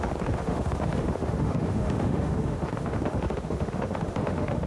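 Wind buffeting the microphone: a loud, rough low rumble with irregular crackles.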